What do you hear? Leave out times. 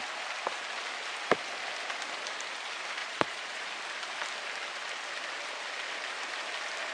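Steady rain falling, with scattered sharp drips, a few louder ones among them.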